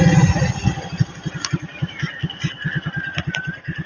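Motorcycle engine running at low revs, its firing pulses slowing and growing fainter, with a few sharp clicks about one and a half and three and a half seconds in.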